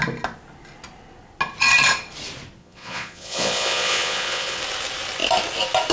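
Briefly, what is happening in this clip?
Handheld can opener clicking through a can of coconut milk.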